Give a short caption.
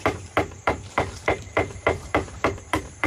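Hard tool strikes on bamboo, each with a short ringing tone.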